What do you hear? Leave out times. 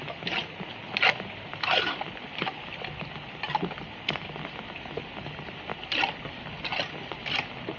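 Steady rain falling on a flooded road.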